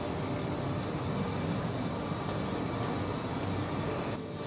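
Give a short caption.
Steady factory background noise.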